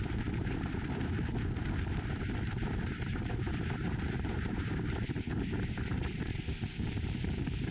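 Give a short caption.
Motorboat running at speed: a steady loud rush of wind on the microphone over the engine's drone.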